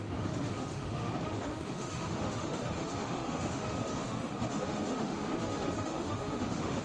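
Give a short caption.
Diesel freight train passing close by, wheels clattering and rumbling steadily over the rails under loaded container wagons, with a faint constant ring above the noise.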